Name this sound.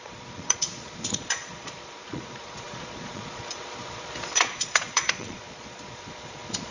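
hand tools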